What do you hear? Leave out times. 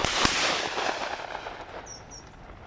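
Three shotgun shots fired at flying wood pigeons.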